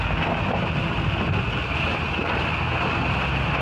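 Pickup truck running at low speed while towing a small two-wheeled yard cart, under a steady rushing noise, with a few faint clicks and rattles.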